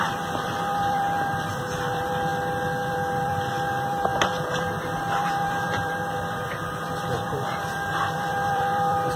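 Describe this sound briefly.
Steady hum and hiss of the Boeing 787 cabin's air and electrical systems, with several held tones.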